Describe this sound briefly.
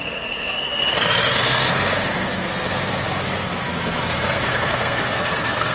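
English Electric Class 40 diesel locomotive with its turbocharger whistling.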